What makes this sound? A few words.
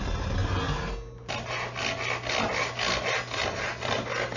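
hand saw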